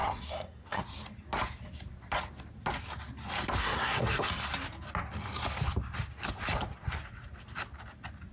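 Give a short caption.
Pages of a colouring book being turned by hand: irregular paper rustles and flicks as the leaves are leafed through.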